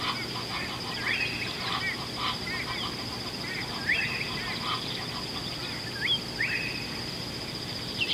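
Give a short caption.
Wild birds calling and chirping in the bush.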